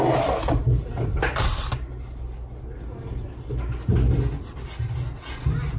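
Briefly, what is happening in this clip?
Rustling and handling noises as a canvas painting and the paper around it are shifted on a cutting mat.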